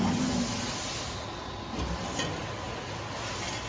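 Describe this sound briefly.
Hydraulic CNC press brake (Edwards Pearson, 60 ton) running with a steady machine hum.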